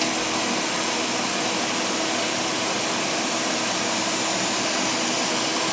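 Figure-skate sharpener's small grinding wheel running, with a steady motor hum and an even grinding hiss as the skate blade is drawn across the wheel and sparks fly. This is the final sharpening pass, which transfers the wheel's dressed radius of hollow onto the blade.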